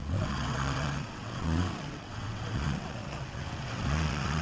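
Toyota Land Cruiser engine revving up in repeated bursts, about four times, as the 4x4 works its way up a steep dirt mogul under load.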